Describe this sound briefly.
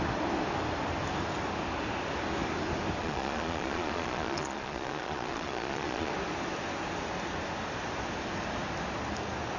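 A steady, even rushing noise with no clear tone in it.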